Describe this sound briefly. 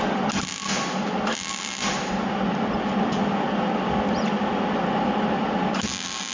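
MIG welder laying short, spaced tack welds on a sheet-steel wheel arch repair panel, which keeps the heat down so the panel does not warp. The arc crackles in separate bursts.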